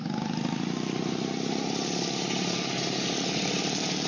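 Straight-piped riding-mower racing engine exhausting through two car mufflers, running under way with a steady drone that picks up about a quarter second in.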